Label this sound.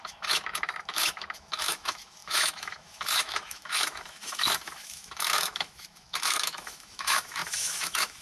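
ratchet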